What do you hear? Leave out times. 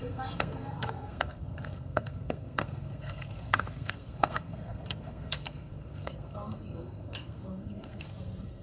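Irregular sharp clicks and taps of wooden chopsticks against a plastic bowl and the rim of an aluminium pot as seasoning is scraped in and the fish is pushed around in the broth, over a low steady hum.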